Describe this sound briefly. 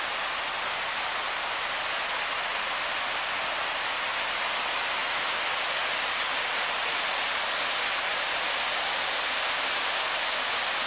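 Large fountain's water cascading over its tiered basins: a steady, unbroken rush of falling water.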